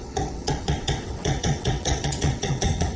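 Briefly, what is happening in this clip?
Small wire whisk beating eggs into a milk and flour mixture in a ceramic bowl, its wires clicking rapidly and steadily against the bowl.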